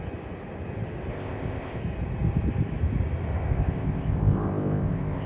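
Jet engines of a landed Skymark Boeing 737-800 rumbling steadily as the airliner slows on the runway after touchdown, growing slightly louder.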